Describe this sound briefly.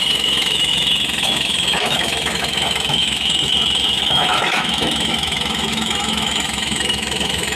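SANY SY220C crawler excavator's diesel engine running with a steady high whine and a fast rattling pulse underneath, while the bucket knocks against rocks a few times.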